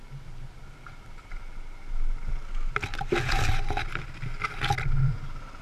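Dual-sport motorcycle engine running at low revs as the bike rides through a muddy water hole, with loud splashing of water and mud from about three to five seconds in.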